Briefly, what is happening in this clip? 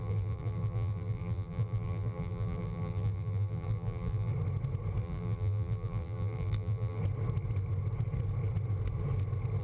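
Steady wind rush and road rumble picked up by a handlebar-mounted camera on a road bike riding at speed.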